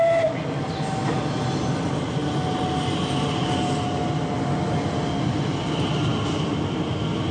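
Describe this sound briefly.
Elizabeth line Class 345 electric train giving two short horn blasts.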